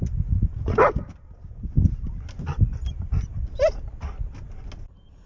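Golden retriever giving several short, high yelps and whines that slide in pitch, over a low wind rumble on the microphone.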